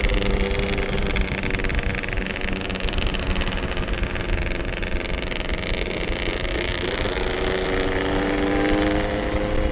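Yamaha RX-King's two-stroke single-cylinder engine running under way, with wind noise over the microphone. The engine note shifts in pitch about six and a half to seven and a half seconds in.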